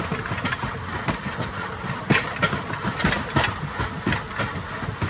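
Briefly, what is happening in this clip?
Rail bike's metal wheels rolling along steel rails: a steady rumble with frequent sharp, irregular clicks and clacks as the wheels run over the rails.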